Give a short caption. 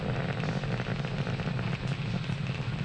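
A Falcon 9 rocket's nine Merlin 1D first-stage engines burning in ascent, heard from the ground as a steady low rumble.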